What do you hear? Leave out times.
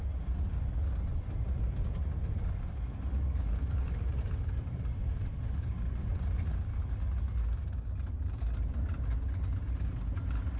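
A motor vehicle driving, with a steady low engine and road rumble throughout.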